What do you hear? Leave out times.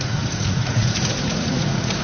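Oil sizzling with fine crackles as patra slices and sesame seeds pan-fry on a nonstick dosa tawa.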